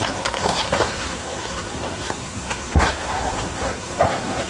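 Soft rustling and ticking of folded paper being handled, with a single knock on the tabletop about three seconds in.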